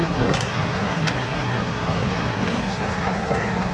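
Steady engine drone of machinery running nearby, with a few faint clicks.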